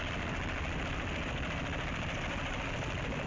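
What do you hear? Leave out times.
Robinson R44 helicopter flying low and close, its piston engine and two-blade main rotor making a loud, steady drone.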